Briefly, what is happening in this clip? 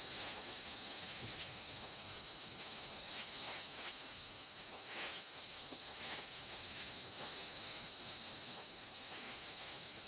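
Steady, high-pitched drone of a dense insect chorus, unbroken throughout.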